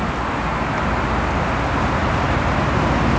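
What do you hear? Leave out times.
Twin rear-mounted turbofan engines of a JASDF U-125A rescue jet running as it rolls down the runway.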